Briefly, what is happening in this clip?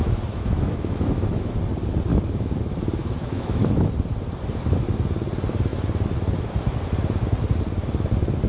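A vehicle driving on a rough mountain road, with steady road and wind noise on the microphone.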